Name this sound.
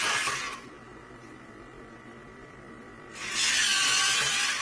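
servo motor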